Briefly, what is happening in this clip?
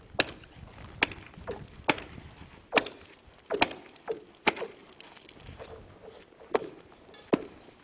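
A hatchet chopping into lake ice.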